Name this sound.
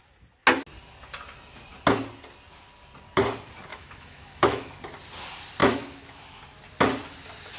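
hammer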